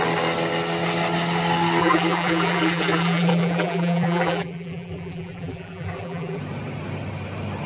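Four-blade wood chipper running under load as it chips a log: a dense grinding, chopping noise over the steady hum of its engine. About two-thirds of the way through the sound drops suddenly to a quieter, steady engine hum.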